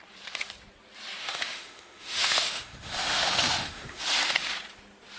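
Slalom skis scraping and carving on hard-packed snow, a hiss that swells and fades with each turn about once a second, loudest in the middle as the racer passes closest. A few sharp clicks run among the turns.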